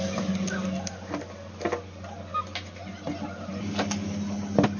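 Clicks and light metallic taps as an angle grinder's metal gear head is handled and fitted onto its motor housing, over a low steady hum that steps up in pitch about four and a half seconds in.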